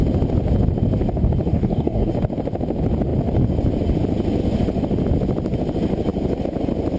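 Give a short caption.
Boeing Vertol 107-II tandem-rotor helicopter, heard from on board: a loud, steady engine and rotor noise while it hovers over the river filling the Bambi bucket.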